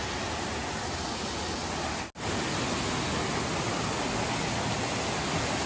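Waterfall pouring into a pool: a steady rush of falling water, cutting out for a split second just after two seconds in.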